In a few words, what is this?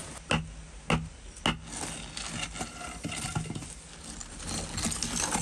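smelting furnace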